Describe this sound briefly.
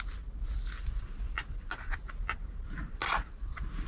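A metal spoon mashing potatoes in a metal bowl, irregular sharp clinks against the bowl mixed with short scraping sounds.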